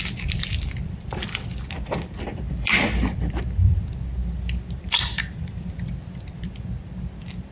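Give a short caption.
A water-soaked bar of soap being squeezed and crumbled by hand, giving soft wet crunches and crackles as it breaks into flakes.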